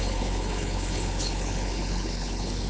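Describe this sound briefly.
Diesel engine of a JCB backhoe loader running steadily.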